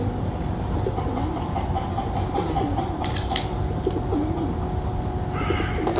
Binckhorst Den Haag, Netherlands - Chickens & Pigeons
Wild chickens live in the industrial area of the Binckhorst, Den Haag. Here they hang out on the street with some pigeons.
Zoom HnN Spatial Audio (Binaural decode)